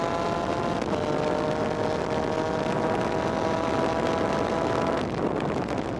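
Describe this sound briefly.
Superkart's two-stroke engine at racing speed, heard from an onboard camera with wind rush over the microphone.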